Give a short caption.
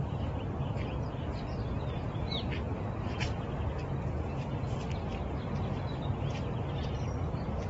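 Scattered short bird chirps over a steady low background rumble.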